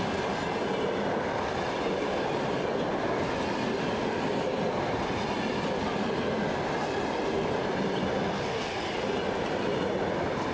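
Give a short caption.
Passenger train hauled by a ChS7 electric locomotive passing close by at speed: a steady rolling rush, the coach wheels clattering over the rail joints, with a faint high wheel squeal.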